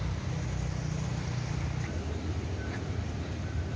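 Steady low rumble of city street traffic, mixed with wind on the microphone.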